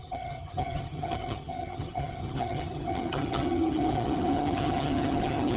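Level crossing warning bell ringing in a steady beat of about two strokes a second as a JR 115 series electric train passes; from about three seconds in, its wheels clack over the rail joints and the train gets louder.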